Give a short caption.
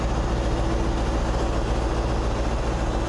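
Scania 143M truck's V8 diesel engine running at a steady speed, a constant low drone with no changes in pitch or level.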